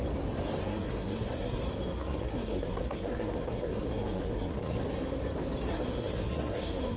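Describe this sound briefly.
Empty covered hopper cars of a freight train rolling past at close range: steel wheels running on the rails with a steady, loud rolling noise.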